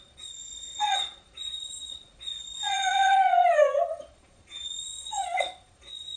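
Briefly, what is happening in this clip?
Samoyed whining in high, tea-kettle-like whistles: many short steady squeals with gaps between, broken by several falling whimpers.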